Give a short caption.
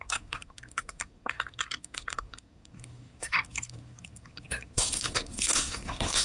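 Water poured into a cast-iron pot.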